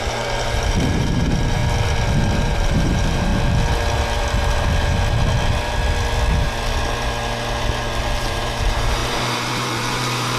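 Handheld gas leaf blower running steadily at a constant pitch, blowing debris out of roof gutters. A low, gusty rumble of wind on the microphone comes in from about a half to six and a half seconds in.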